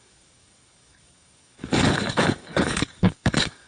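Aerosol can of dry silicone lubricant sprayed through its straw in several short bursts, starting about two seconds in, to lubricate the lift cable pulley and its housing.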